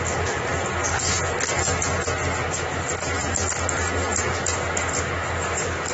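Guinea pigs chewing raw vegetables: a rapid, irregular run of small crisp crunches over a low steady hum.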